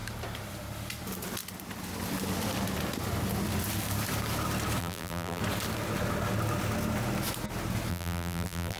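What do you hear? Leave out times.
Off-road 4x4 engine running as it crawls through brush, with dry branches and twigs cracking and snapping.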